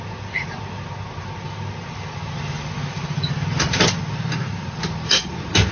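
Head massage with a few sharp slaps or knocks from the hands, about three and a half, five and five and a half seconds in, the last one the heaviest. A steady low rumble of background noise runs underneath.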